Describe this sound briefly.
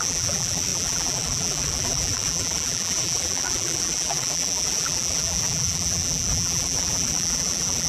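Crickets chirping in a steady, high-pitched night chorus, faint and unbroken.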